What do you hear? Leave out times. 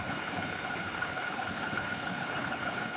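Large machine tools running in a factory hall.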